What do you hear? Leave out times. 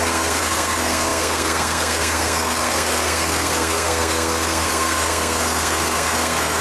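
Outboard motor running at a steady speed, under a constant rush of wind and water on a moving boat.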